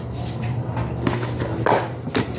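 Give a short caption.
Kitchen sounds.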